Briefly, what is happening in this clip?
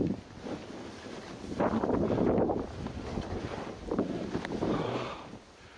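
Skis hissing through soft powder snow in a run of turns, the hiss swelling with each turn at irregular intervals, with wind buffeting the microphone.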